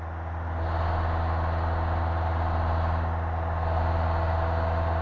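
Cessna 150's Continental O-200 four-cylinder engine and propeller droning steadily at climb power, heard from inside the cabin. It gets a little louder about half a second in.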